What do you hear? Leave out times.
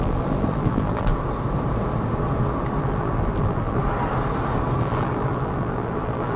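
Car heard from inside the cabin.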